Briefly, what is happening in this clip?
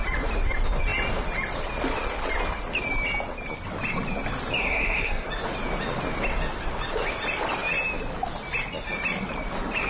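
Many small birds chirping, short calls following one another quickly, over a low steady rumble.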